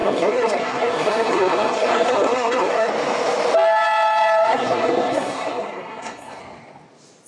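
Passenger train passing close by with a loud, steady rush of wheels on the rails. About four seconds in it gives a short horn blast of several tones, about a second long. The sound then fades away as the train moves off.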